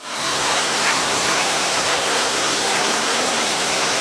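A steady, even rushing noise like running or falling water, with faint short sounds scattered behind it.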